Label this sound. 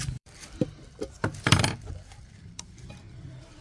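engine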